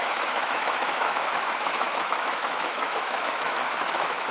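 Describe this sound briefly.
Large-scale model trains rolling along metal track, their wheels clattering steadily over the rail joints.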